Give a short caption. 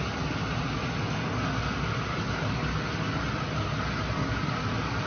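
Bathtub tap running into a tub already full of soapy water: a steady rushing of water.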